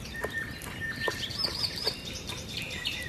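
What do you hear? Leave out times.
Chef's knife chopping green onions on a wooden cutting board.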